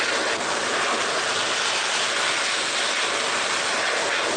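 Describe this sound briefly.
Pet grooming blower dryer blowing air through its hose and nozzle onto a long-haired cat's fur: a steady loud hiss whose tone shifts now and then.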